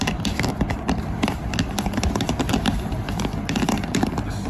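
Irregular light clicks and taps of a plastic MAM baby bottle being handled and turned in the hand.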